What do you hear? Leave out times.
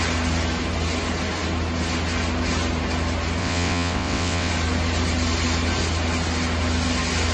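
Chicken and vegetable strips sizzling in a frying pan as they are stirred with a wooden spatula, a steady hiss over a low hum.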